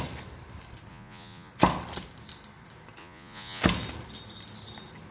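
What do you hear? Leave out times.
Metal fork stabbing down through a flatbread in a non-stick frying pan, its tines striking the pan bottom.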